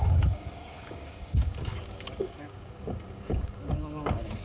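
Irregular knocks and thuds from work on a wooden fishing boat's fittings, with a sharp bang about one and a half seconds in, and voices in the background.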